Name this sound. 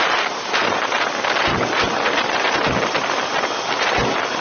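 wind noise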